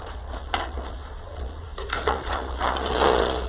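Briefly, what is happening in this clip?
A pull-down roller chart being handled.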